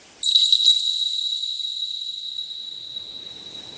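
A high, bell-like chime struck once about half a second in, its clear single-pitched ring fading slowly over about four seconds.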